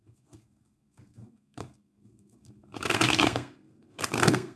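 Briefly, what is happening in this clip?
A deck of tarot cards being shuffled by hand.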